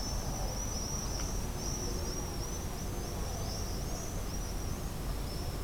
the swifts at my window. they are just leaving. + my clock. (Marantz PMD 661 Int Mic)
Bordeaux, France, 16 July 2014